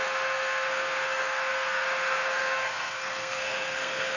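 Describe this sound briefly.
A home-built CNC router spindle milling foam, giving a steady high whine over the rush of a shop vacuum drawing through the dust hose at the cutter.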